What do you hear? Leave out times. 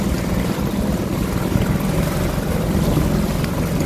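Small outboard motor running at a steady pitch as the boat moves under way, over a steady rush of wind and water.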